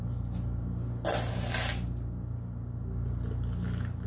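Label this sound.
metal pellets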